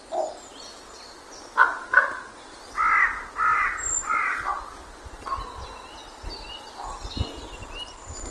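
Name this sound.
crow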